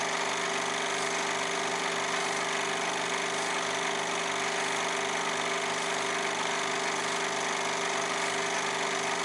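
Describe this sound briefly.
Film projector running: a steady mechanical whir with an even, rhythmic clatter from the mechanism, unchanging throughout.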